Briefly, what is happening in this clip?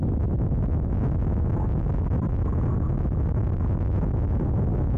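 Steady low rumble of a moving vehicle, with wind buffeting the microphone of its roof-mounted camera.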